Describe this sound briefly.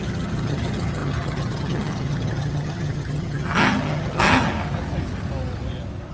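Vehicles in a slow roadside cruise, among them a large lifted truck, running past close by with a loud, steady low engine rumble for most of the stretch.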